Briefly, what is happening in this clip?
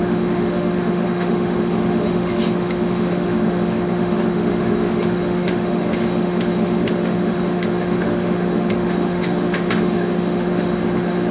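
Small wet clicks and ticks, scattered and irregular, of a kitten sucking milk formula from a nursing bottle, over a steady low hum.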